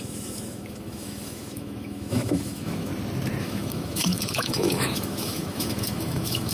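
Steady low engine hum of a small fishing boat, with a knock about two seconds in and a sharper, louder knock about four seconds in, followed by light clattering.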